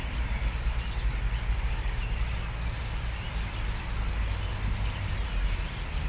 countless number of birds chirping in rushes around the pond right before sunset. (roland r-07)
wielkopolskie, Polska, 30 August 2019, 19:51